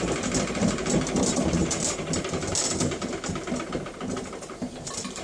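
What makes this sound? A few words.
model steam engine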